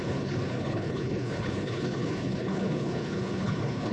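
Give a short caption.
Petrol engine of a high-pressure drain jetter running steadily under load while water is jetted down the drain to clear a paper blockage.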